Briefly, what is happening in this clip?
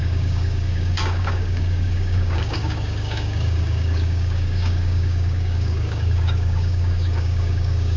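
Terex TC25 mini excavator's diesel engine running steadily at a low pitch, with a few sharp knocks as its grapple sets stone blocks down.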